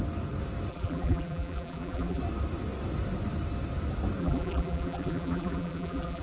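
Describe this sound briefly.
Osaka Monorail 1000-series straddle-type monorail car running along its guideway, heard from inside the car: a steady rumble from the rubber-tyred running gear, with faint steady whining tones from the field-chopper-controlled traction equipment.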